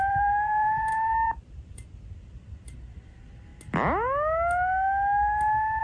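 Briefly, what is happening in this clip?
Simplex 4903-9167 speaker strobe sounding the slow whoop alert tone of a fire-alarm voice evacuation signal.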